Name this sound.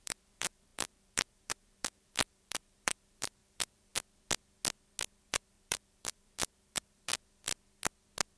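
VHS tape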